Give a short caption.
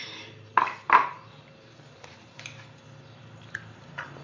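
Clinks and knocks of a drinking glass and plates on a tiled floor: a couple of short scrapes.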